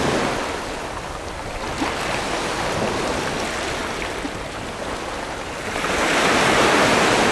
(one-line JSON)
{"title": "科蹄澳, Nangan Township - Small beach", "date": "2014-10-14 11:59:00", "description": "Small beach, Sound of the waves\nZoom H6+ Rode NT4", "latitude": "26.16", "longitude": "119.92", "altitude": "21", "timezone": "Asia/Taipei"}